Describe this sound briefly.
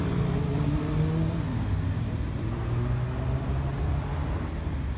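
City street traffic.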